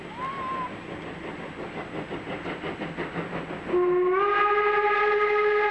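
Deutsche Reichsbahn class 86 steam tank locomotive working, its exhaust beats coming in a steady rhythm, then a long blast on its steam whistle starts suddenly about three and a half seconds in and is still sounding at the end.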